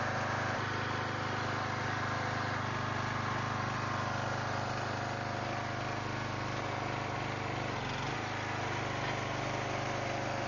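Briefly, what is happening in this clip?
Small gasoline engine of a hydraulic log splitter running steadily and driving the hydraulic pump.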